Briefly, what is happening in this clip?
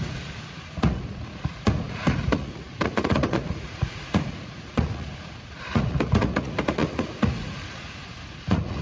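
Aerial firework shells bursting with sharp bangs. A few widely spaced bangs come first.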